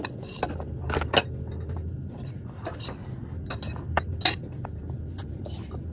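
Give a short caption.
Bowls and glassware clinking and knocking on a table, a sharp scattered clatter of tableware, with juice poured from a carton into glasses.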